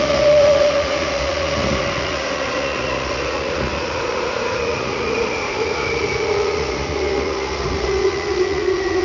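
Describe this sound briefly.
Seibu 2000 series electric train heard from inside the car as it slows: the traction motor and gear whine falls steadily in pitch, with occasional clacks of the wheels over rail joints.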